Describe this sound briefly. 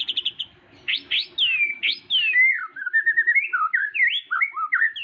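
White-rumped shama (murai batu) singing.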